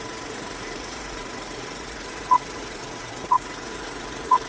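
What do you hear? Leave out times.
Old film projector running with a steady clattering whir, under a film-leader countdown.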